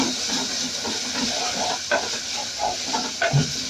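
Beef frying in a browned spice paste in an aluminium pot, sizzling steadily, while a wooden spoon stirs and scrapes the pot with small irregular knocks.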